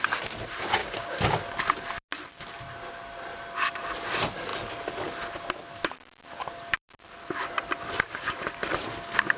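Irregular scuffs, knocks and crunches of people moving on rock in a mine tunnel, footsteps mixed with camera handling, over a faint steady hum. The sound cuts out completely twice for a moment.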